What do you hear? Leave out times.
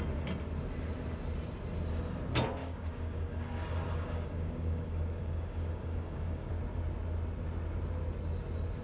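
Volvo EC210B LC crawler excavator's diesel engine running steadily under hydraulic load while digging and swinging.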